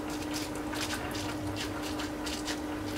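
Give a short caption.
Rubber-gloved hands pressing and rubbing bubble wrap down onto the surface of freshly poured soap: faint, irregular crinkling and ticking of the plastic, over a steady hum.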